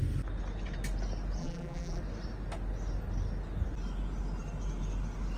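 A steady low rumble cuts off less than half a second in, giving way to quiet outdoor ambience with a few faint bird chirps and a couple of soft clicks.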